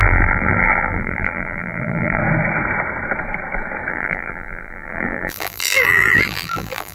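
Dull rumbling noise, loudest at the start, then from about six seconds in a man's short wordless vocal sounds, three brief outbursts.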